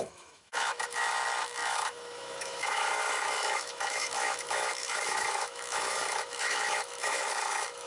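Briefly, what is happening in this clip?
A turning tool cutting a freshly dug, wet sassafras root spinning on a wood lathe: a loud, rough scraping that comes and goes as the tool bites into the uneven root.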